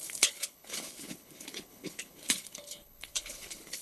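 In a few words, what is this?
digging tool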